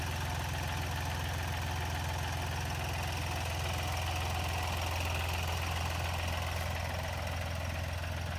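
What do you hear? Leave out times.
Fendt 240S tractor's diesel engine idling steadily with an even low hum.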